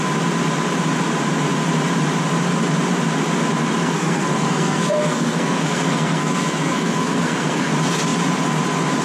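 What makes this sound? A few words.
hand tools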